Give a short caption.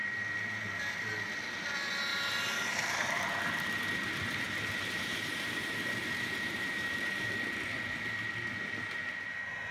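Model Class 57 diesel locomotive running along the layout track with its coaches: a steady engine-like running sound with a constant high whine, and a brief passing swell a few times.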